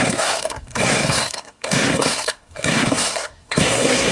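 Chinese 5200 two-stroke chainsaw being pull-started with the choke on: five quick pulls of the starter cord, each cranking the engine for under a second, the last one a little longer.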